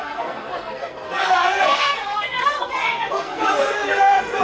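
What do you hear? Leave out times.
Several voices of football players and spectators shouting and calling over one another during play, loud and overlapping.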